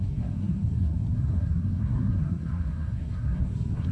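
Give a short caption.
Outdoor woodland ambience: a low rumble of wind on the microphone, with small birds chirping and whistling now and then.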